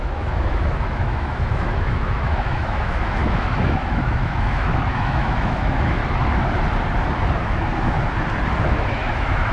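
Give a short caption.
Wind buffeting the microphone of an action camera on a moving bicycle, a steady rumble with a hiss of passing road traffic mixed in.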